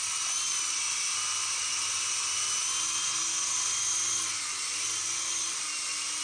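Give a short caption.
Small toy RC helicopter's electric rotor motors whining high.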